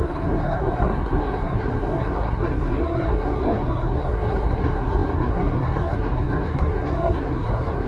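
Steady low rumble of a vehicle in motion, even throughout with no distinct knocks or impacts.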